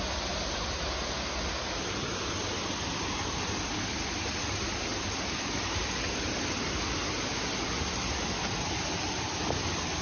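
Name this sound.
waterfall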